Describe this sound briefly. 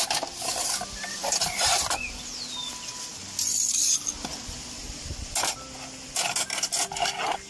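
Pieces of tandoor-roasted lamb being set down on a stainless steel tray, with metal clinks and clatter against the tray in several short bursts.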